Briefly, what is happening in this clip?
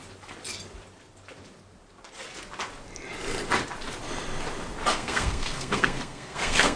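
Footsteps crunching and scraping over loose rubble and debris in a small stone room.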